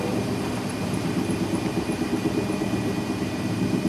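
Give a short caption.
Two coin-operated launderette front-loading washing machines in their spin cycle together: a steady low drum hum with a fast rotating rhythm and a faint high whine.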